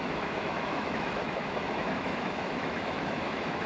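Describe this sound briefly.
Train of ballast hopper wagons rolling past, a steady rumble and clatter of wheels on the rails.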